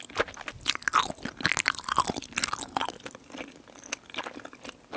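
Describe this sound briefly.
A person chewing and biting food close to the microphones: a continuous run of irregular crunchy bites and wet mouth clicks and smacks.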